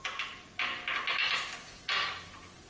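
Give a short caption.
Small metallic clicks and taps of a hand tool working on an engine's timing-chain components.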